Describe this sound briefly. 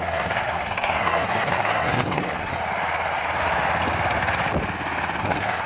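Coastguard rescue helicopter running on the ground.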